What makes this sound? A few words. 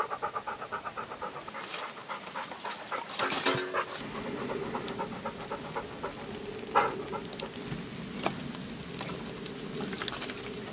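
dog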